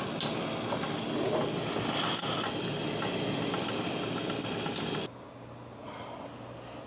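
Kitchen tap running steadily into a sink, with splashing and a few sharp clicks and knocks as a puppy is washed under it. It cuts off suddenly about five seconds in, leaving quiet room tone with a faint low hum.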